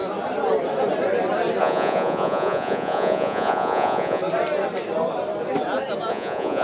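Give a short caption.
The hubbub of a yeshiva study hall (beit midrash): many men studying Torah aloud at once, a steady din of overlapping voices in which no single voice stands out.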